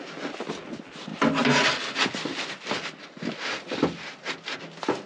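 A section of metal stovepipe being worked down onto a chimney stub through a canvas tent's roof jack by hands in leather gloves: irregular scraping and rubbing of metal, glove and canvas, loudest about one and a half seconds in.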